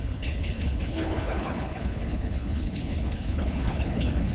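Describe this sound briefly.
CSX freight train rolling past: the steel wheels of covered hoppers and boxcars rumble and clack over the rail joints, growing louder.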